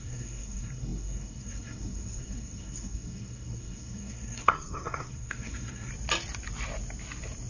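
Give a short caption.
A hand working thick batter in a clay pot, the stacked bangles on the wrist knocking against the pot and each other in irregular clicks and clinks. Behind it runs a steady high chirring hiss.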